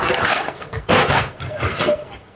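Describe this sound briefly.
Irregular bursts of rustling, crackly noise on a call microphone.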